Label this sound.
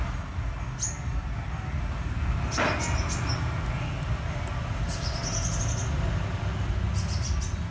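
background noise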